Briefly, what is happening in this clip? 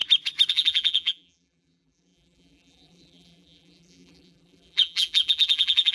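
Grey-cheeked bulbul (cucak jenggot) singing.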